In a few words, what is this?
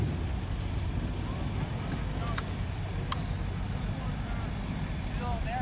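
jeep engine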